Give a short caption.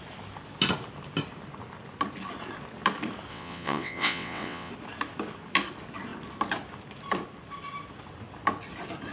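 Metal ladle stirring in an aluminium pan of simmering broth.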